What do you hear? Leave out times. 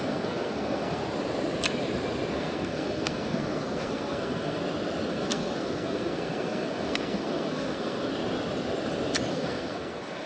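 River water rushing steadily over a weir and rocks, with a few faint sharp clicks.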